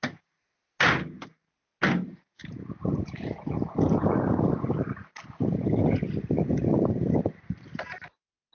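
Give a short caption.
Knocks, bumps and rustling from a phone being handled and carried, picked up by its own microphone. The sound comes in chunks that cut off suddenly.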